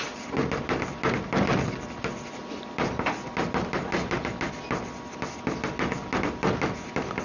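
Chalk writing on a chalkboard: an irregular run of sharp taps and short scratchy strokes, several a second, as characters are written by hand.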